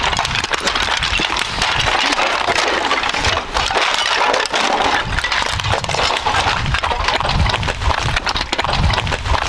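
Footsteps crunching and cracking over broken flat shards and rubble, a dense stream of crackles and snaps, with irregular low thumps underneath.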